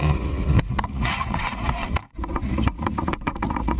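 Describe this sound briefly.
Outboard motor on a flat-bottom tunnel-hull boat running steadily.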